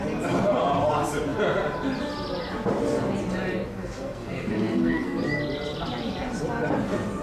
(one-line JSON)
{"title": "berlin, mengerzeile: vor kunsthalle - the country & me: in front of kunsthalle m3", "date": "2010-07-03 21:20:00", "description": "too hot summer evening, people sitting in the garden during the opening of lia vaz saleiro´s exhibition \"dawn\"\nthe city, the country & me: july 3, 2010", "latitude": "52.49", "longitude": "13.44", "altitude": "37", "timezone": "Europe/Berlin"}